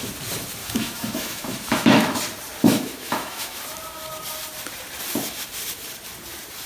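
Rustling and a few soft knocks as a wild rag scarf is pulled snug around the neck; the two loudest knocks come about one and a half and two and a half seconds in.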